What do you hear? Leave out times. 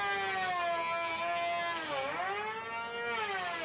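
Cordless electric planer cutting a rebate along the back of a timber architrave, its blades due for replacement.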